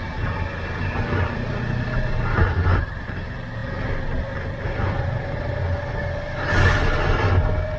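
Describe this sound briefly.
Motorcycle engine running on the move with heavy wind buffeting on the helmet microphone.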